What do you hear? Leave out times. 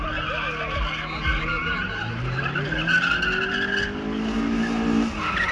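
Car tyres squealing on asphalt as cars drift, a steady high-pitched screech.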